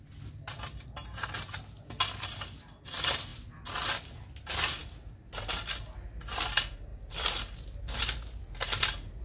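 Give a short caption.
Long-handled garden tool scraping and chopping dry soil and leaf litter in repeated strokes.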